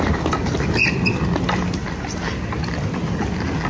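Wheels of hard-shell rolling suitcases rumbling and rattling over a concrete path, a steady gritty clatter.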